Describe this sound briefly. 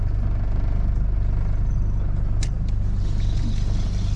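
Engine running with a steady low drone.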